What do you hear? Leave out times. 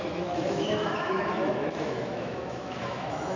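Badminton rackets striking a shuttlecock during rallies, sharp hits at irregular intervals that ring in a large echoing hall, over steady background voices.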